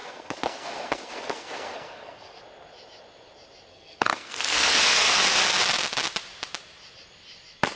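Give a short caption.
Legend Fireworks Hot Head 500-gram consumer cake firing: repeated sharp launch and burst reports, with long stretches of dense crackling from the crackling-flower shots.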